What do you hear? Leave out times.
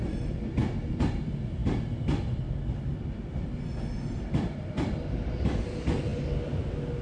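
Class 390 Pendolino electric train arriving and running along the platform: a steady low rumble with wheels clicking over rail joints, and a thin whine that comes and goes.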